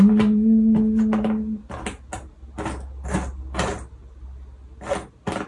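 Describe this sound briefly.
Jigsaw puzzle pieces being handled.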